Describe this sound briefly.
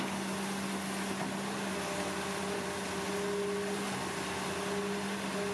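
Hitachi ZX200 crawler excavator's diesel engine running steadily with a constant hum as the boom and bucket push over trees.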